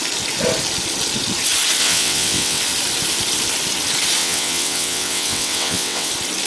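Rohu fish steaks, rubbed with salt and turmeric, sizzling in hot mustard oil in a kadai as they are slid in one by one. The sizzle surges each time a new piece goes in, about one and a half seconds in and again near the end.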